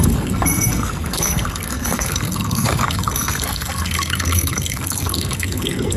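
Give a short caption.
Spring water trickling from a bamboo spout into a stone basin, a steady pouring patter.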